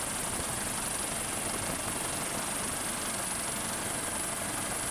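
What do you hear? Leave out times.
MH-65 Dolphin helicopter's twin turboshaft engines and rotor running steadily in cruise flight, heard from aboard.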